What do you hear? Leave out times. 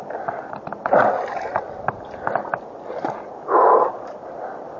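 A person's short, heavy breaths of effort, with scattered knocks and snaps of wood as he clambers along a fallen tree trunk over the water.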